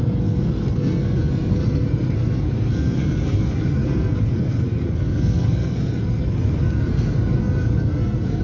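Steady low rumble of a jet airliner's cabin during descent to land: the wing-mounted turbofan engines and the airflow, heard from inside the cabin, with a faint steady hum running through it.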